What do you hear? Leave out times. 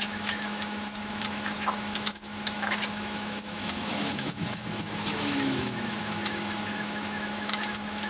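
Steel timing chain and cam sprocket of a GM LS V8 clinking and rattling in scattered small clicks as they are fitted by hand onto the camshaft, over a steady hum.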